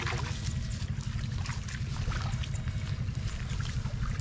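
Water splashing and trickling in short bursts as hands and legs work through a flooded rice paddy, over a continuous fluttering low rumble.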